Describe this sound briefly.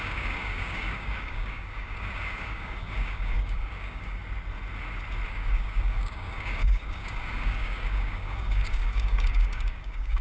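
Trek Session 8 downhill mountain bike riding fast down a rocky dirt trail: tyres rumbling on dirt, the bike rattling over bumps, and wind buffeting the helmet-mounted microphone. Sharp knocks from the bike hitting rocks and roots.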